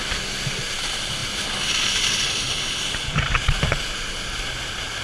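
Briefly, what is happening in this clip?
Steady motor noise mixed with wind on the microphone and rushing water.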